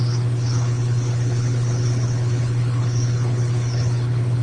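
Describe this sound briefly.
Logan 6560 lathe running at speed, its motor and drive giving a loud, steady low hum with a few fainter steady tones above it, while a cutting tool is hand-fed along a spinning nylon bar.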